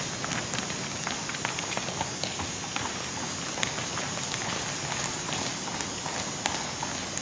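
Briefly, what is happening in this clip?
Footfalls of a group of people jogging in sneakers on a hardwood gym floor: a continuous, irregular patter of many overlapping steps.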